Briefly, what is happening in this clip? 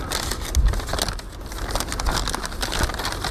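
A folded paper instruction sheet being unfolded and handled, crinkling and rustling in quick irregular crackles.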